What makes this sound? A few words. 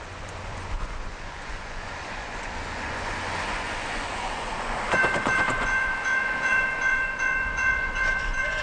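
crossing bell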